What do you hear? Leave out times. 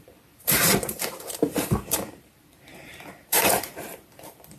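A cardboard shipping box being opened by hand.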